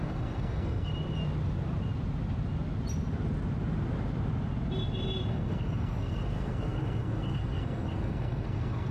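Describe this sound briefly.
Street traffic with engines running close by, a steady low rumble.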